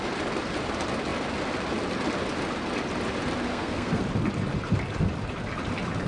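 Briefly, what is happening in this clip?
Steady rain falling, an even hiss of drops.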